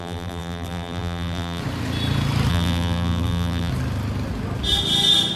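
City street traffic: a passing car's engine and tyres rumble, swelling through the middle. A short high-pitched horn sounds near the end.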